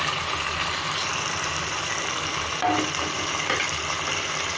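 Chunks of elephant foot yam frying in thick tomato-spice masala in a pan, with a steady sizzle. A sharp clack of the spatula against the pan comes a little under three seconds in, and a lighter tap about a second later.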